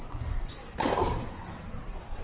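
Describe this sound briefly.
Tennis balls knocking and bouncing on a hard court.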